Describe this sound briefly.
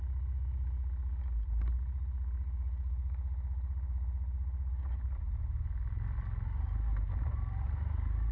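Honda Rancher ATV engine running under a heavy low rumble of wind on a rack-mounted camera's microphone.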